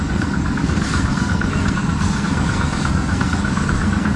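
A small engine running steadily, with a low hum and an even, rapid pulse.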